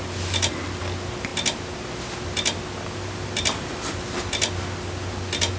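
Fire alarm strobes giving a faint click with each flash, about once a second, often as two clicks close together, over a low steady hum.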